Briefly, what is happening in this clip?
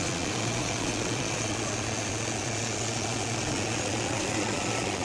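Heavy diesel engines running steadily, from a Power Plus PP220E-X1 excavator close by and a Cat D5K crawler bulldozer at work, as one loud, even drone with a constant low hum.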